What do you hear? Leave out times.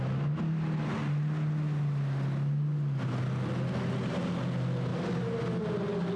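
Lamborghini Murciélago LP670-4 SV's V12 running through an aftermarket Reiter exhaust, idling with a steady, deep note.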